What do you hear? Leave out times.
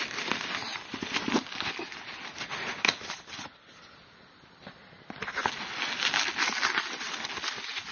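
Cardboard mailer box being handled and opened by hand: rustling and scraping of cardboard with crinkling of plastic bubble wrap.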